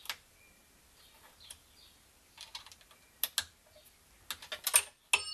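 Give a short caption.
Hex key unscrewing the bolts that hold a metal corner square to a CNC wasteboard: scattered small clicks and light metal clinks.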